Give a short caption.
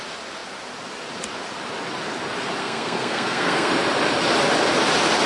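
Sea surf breaking on a sandy beach and washing back.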